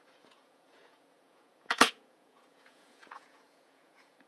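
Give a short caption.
Sharp plastic snaps from a clear multi-disc DVD case.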